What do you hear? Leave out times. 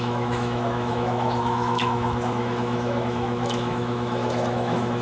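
Slurping and chewing of instant stir-fried noodles, with short wet smacks and clicks scattered throughout.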